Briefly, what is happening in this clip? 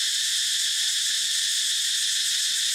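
Loud, steady, high-pitched buzzing chorus of forest insects.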